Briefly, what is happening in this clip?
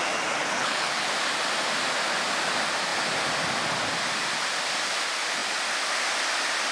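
Shallow river rushing over rocks and rapids: loud, steady water noise whose tone shifts abruptly several times.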